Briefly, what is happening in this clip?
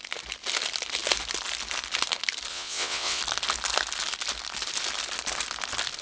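Clear plastic bags full of small packets of diamond-painting drills crinkling and crackling as hands rummage through them, a continuous run of small crackles.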